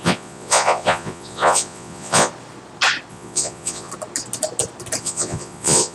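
Typing on a computer keyboard: irregular light key clicks, a few a second, with one louder click about five and a half seconds in.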